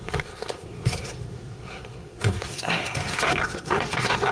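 Oil filler cap on a Nissan 3.5 L V6 being twisted off and lifted out: scattered clicks and knocks, a sharp click about two and a half seconds in, then a quick run of clicks and rattles near the end.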